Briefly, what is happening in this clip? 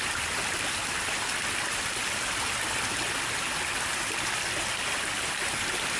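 Heavy mountain stream: fast water rushing and splashing over rocks in a steady, unbroken roar.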